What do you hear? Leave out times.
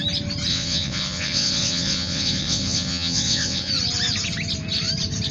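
Many small birds chirping, short arched chirps repeating over one another, over a steady low droning tone that shifts pitch a few times.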